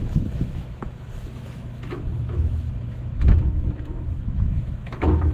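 A few dull knocks and a brief rattle over a steady low wind rumble on the microphone.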